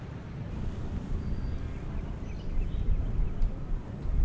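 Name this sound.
wind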